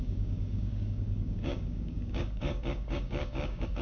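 Small motor of a toy electric airbrush pen (Aerocolor) humming steadily. From about halfway through, it gives a quick series of short hissing sprays of marker ink, several a second.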